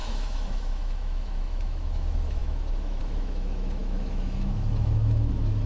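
Steady low engine rumble and road noise heard from inside a stationary car in the rain as traffic passes. A deeper engine note swells about four and a half seconds in as a pickup truck draws up alongside.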